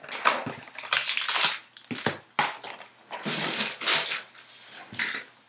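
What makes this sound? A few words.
foil wrapper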